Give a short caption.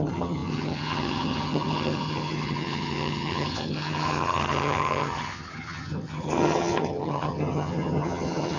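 JCB 3DX backhoe loader's diesel engine running while working the front loader.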